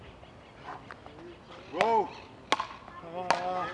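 Frescoball rally: paddles striking the ball in sharp single hits about 0.8 s apart, starting about two seconds in. Short shouts from the players come with the hits.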